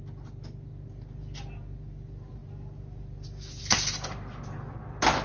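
A gas brazing torch being lit: two short rushes of gas noise, about three and a half seconds in and again a second and a half later as the flame catches, over a steady low hum.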